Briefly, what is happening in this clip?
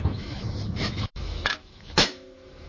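A hammer striking the teeth of a steel circular saw blade held on a steel block: four sharp blows with the blade ringing briefly after them, and quieter clicks between as the blade is moved on. Each blow bends every other tooth to set it, and the ring of each blow is meant to sound the same, so the set is judged by ear.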